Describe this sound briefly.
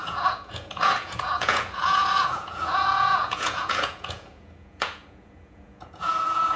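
Cricut Joy cutting machine cutting Smart Vinyl without a mat: its motors whine in short, stop-start pitched bursts as the blade carriage and rollers move the vinyl.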